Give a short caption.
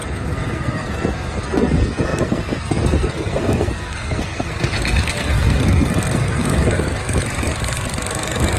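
1947 Farmall M tractor's four-cylinder engine running at low speed as the tractor moves off, a low rumble that rises and falls in loudness.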